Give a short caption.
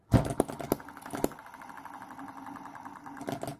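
Cordless drill spinning over a small OKMO/Microcosm model hit and miss petrol engine, trying to start it. It comes in three bursts of rapid clattering clicks over the drill's whine.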